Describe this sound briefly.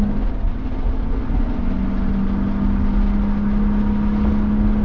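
2017 BMW M240i's turbocharged inline-six running under load on track, its note rising in stretches and holding steady between them.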